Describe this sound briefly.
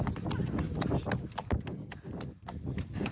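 Running footsteps of the person carrying the phone: a quick irregular series of thuds and knocks, with a low rumble of air and handling noise on the microphone.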